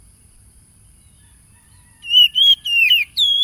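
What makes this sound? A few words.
magpie-robin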